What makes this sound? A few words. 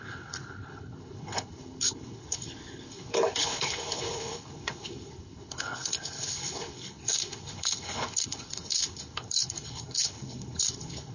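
ratchet wrench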